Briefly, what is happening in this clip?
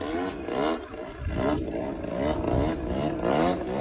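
Piston engine of a radio-controlled aerobatic biplane in flight.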